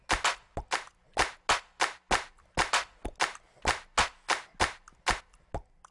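Hand claps in a steady rhythm, about three or four a second, with no other instruments.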